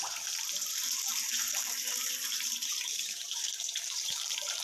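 Strong, steady stream of water gushing out of the open end of a pipe fed by a 12-volt DC water pump running at full pressure.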